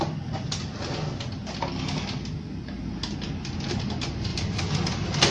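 Scattered light clicks and knocks of the plastic rear cabinet of a Sony CRT television being handled and fitted into place, over a steady low hum.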